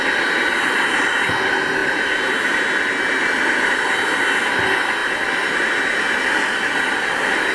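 Small cordless handheld vacuum cleaner running steadily with a high motor whine as it sucks up drilling debris from a foam track bed.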